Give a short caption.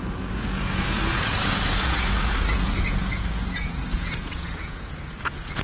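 A motor vehicle driving past close by.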